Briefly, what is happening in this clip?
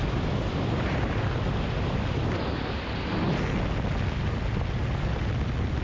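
Motorcycle riding at road speed: loud, steady wind rush on the microphone over the engine and tyre noise.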